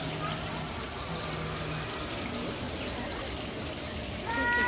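Steady running water, with faint voices in the background. Near the end a brief high-pitched call sounds for under a second.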